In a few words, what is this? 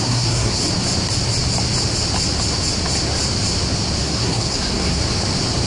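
insects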